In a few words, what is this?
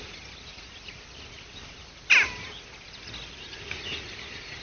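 bird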